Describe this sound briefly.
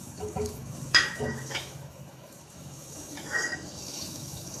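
A wooden spatula stirs roasted semolina and freshly added water in a wok: liquid sloshing over a faint steady hiss.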